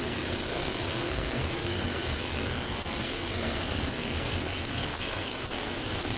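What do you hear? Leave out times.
Steady outdoor background hiss.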